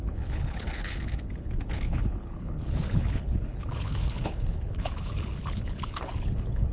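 Wind rumbling on the microphone over a kayak at sea, with several short bursts of water splashing beside the hull as a hooked fish is reeled in close.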